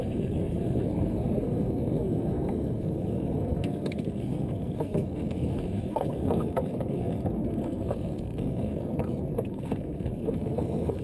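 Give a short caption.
Steady rumble of wind on the microphone aboard a small open boat.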